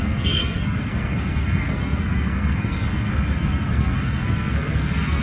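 Steady low rumble of wind on the microphone, with the faint, thin whine of a foamboard RC plane's electric motor and propeller flying overhead.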